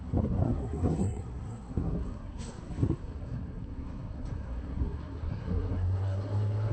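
City street traffic: motor vehicles running close by, with a brief hiss about two and a half seconds in and a steady low engine hum in the last two seconds.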